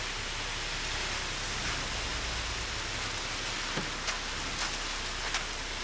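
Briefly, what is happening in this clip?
Concrete mixer truck's engine running steadily while wet concrete slides down its chute, a loud, even rushing noise over a low engine hum, with a few short knocks.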